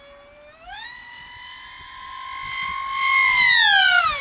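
Twin electric motors and propellers of an RC Me 163 model plane whining at high speed. The pitch rises about a second in, the whine grows louder as the plane closes in, then drops sharply in pitch as it flashes past.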